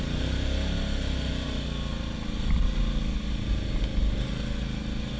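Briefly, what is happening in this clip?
ATV engine running under load through mud, its revs rising and falling repeatedly.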